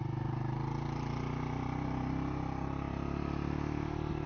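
Motorcycle engine running at a steady pace while the bike rides along, heard from on board.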